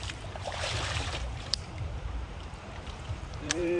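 Hooked bass thrashing and splashing at the water's surface, strongest in the first second and a half, over a steady low rush of river water. Two sharp ticks come through, one near the middle and one near the end.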